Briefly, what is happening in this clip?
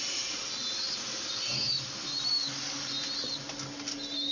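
Domestic pigeons flapping their wings, in two long flurries.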